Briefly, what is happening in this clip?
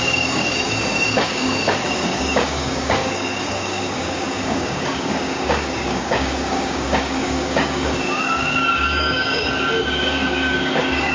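TRA E1000 push-pull Tze-Chiang electric train pulling into a station platform: a steady rolling rumble with wheels clicking over rail joints.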